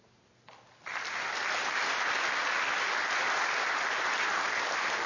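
Audience applauding, beginning about half a second in and easing off near the end.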